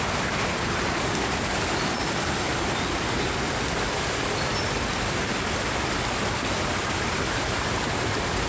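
A stream's water rushing steadily, an even noise without breaks.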